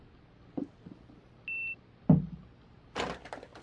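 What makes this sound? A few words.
barcode scanner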